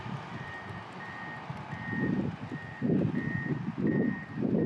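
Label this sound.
reversing alarm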